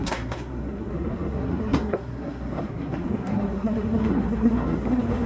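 Converted school bus driving off: a low engine rumble with loose rattles and sharp knocks from inside the bus. The engine note climbs in the second half as the bus picks up speed.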